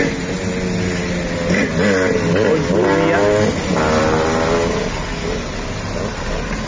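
Cars driving past on a rain-wet street, their engines and tyres on the wet road mixed with a steady hiss.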